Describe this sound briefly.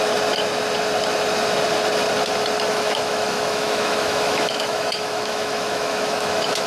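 Steady machine hum with one constant mid-pitched tone, with scattered light metallic clicks of two wrenches working the collet nut loose on a CNC router spindle.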